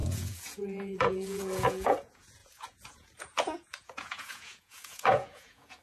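Wooden furniture pieces knocking and clattering as they are handled, a few separate knocks with the sharpest about four and a half seconds in.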